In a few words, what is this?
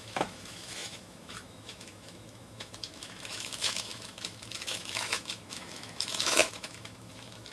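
card pack wrapper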